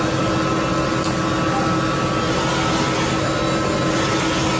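Steady hum of machine-shop equipment with several steady tones over a low rushing noise. There is one light click about a second in.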